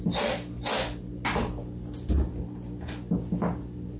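Popcorn kernels and Skittles swishing and rattling inside a lidded cooking pot as it is shaken back and forth, about two shakes a second, to keep them from burning before they pop. About two seconds in, a knock as the pot is set back down on the gas burner grate, then two light clicks.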